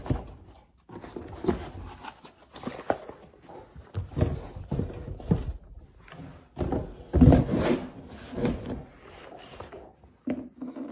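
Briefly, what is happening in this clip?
Handling of a cardboard rifle box and the air rifle in it: irregular rubbing, scraping and dull thunks as the rifle is lifted out and the box is moved.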